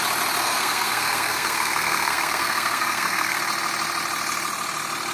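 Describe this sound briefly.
Cummins ISC inline-six diesel of a 2000 Blue Bird TC2000 rear-engine school bus idling steadily.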